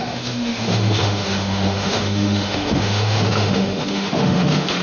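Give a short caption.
Plastic packaging crinkling and tearing in short, irregular crackles as it is slit and pulled off a piece of furniture.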